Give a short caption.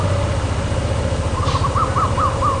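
Zebra dove (perkutut) cooing.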